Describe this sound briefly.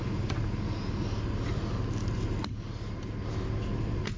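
Aluminium extrusion strips clinking and scraping against each other and a wooden drawer as they are pulled and handled.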